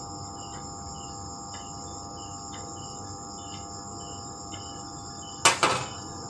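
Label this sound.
fork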